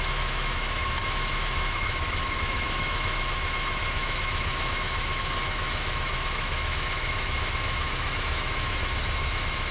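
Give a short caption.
A 2012 Honda Civic's natural-gas four-cylinder engine idling steadily with a misfire on cylinder 3 (code P0303). A steady high whine runs over the low engine rumble.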